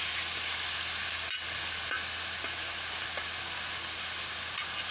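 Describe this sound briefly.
Pork neck pieces sizzling in their fat and juices on a hot flat iron griddle, a steady high hiss with scattered sharp pops and clicks.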